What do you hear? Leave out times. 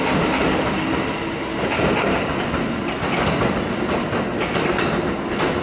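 Kintetsu 1253 series electric train pulling away from the platform: its VVVF inverter traction motors whine, one tone rising in pitch as it gathers speed, over a heavy rumble of the wheels.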